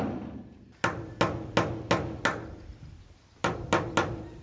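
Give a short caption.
Hammer blows on wood, as in nailing boards.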